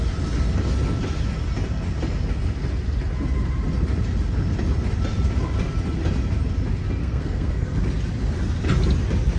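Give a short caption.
Freight train of coal hopper cars rolling past.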